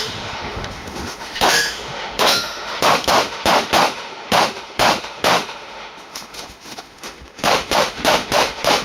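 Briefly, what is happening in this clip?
Handgun fired rapidly in quick strings, dozens of shots in all.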